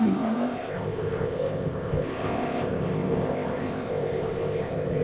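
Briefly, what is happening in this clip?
FPV racing quadcopter's motors and propellers whining, heard from the onboard camera, the pitch dipping and rising smoothly as the throttle changes.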